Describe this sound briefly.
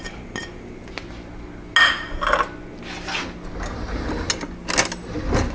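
Kitchen cookware and utensils clinking and knocking.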